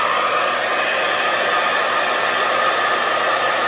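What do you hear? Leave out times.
Hair dryer running steadily on medium-high fan with cool air, blowing wet fluid acrylic paint outward across a canvas. Its tone shifts slightly a few times as it is moved.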